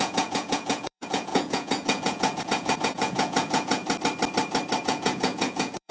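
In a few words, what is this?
hydraulic breaker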